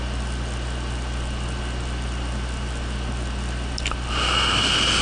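Steady low hum, then a click about four seconds in followed by about a second of hissing sizzle as the soldering iron melts solder and flux on a wire joint.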